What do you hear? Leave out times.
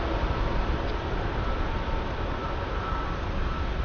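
Airbus A330 jet airliner on final approach, its engines making a steady low rumble as it comes down over the runway to land.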